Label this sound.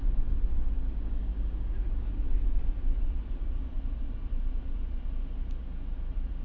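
minibus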